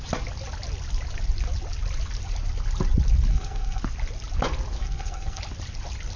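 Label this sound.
tennis racket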